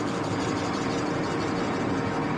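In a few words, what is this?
lathe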